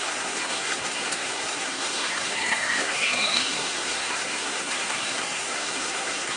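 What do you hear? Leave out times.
Steady running, trickling water, with short high chirps now and then.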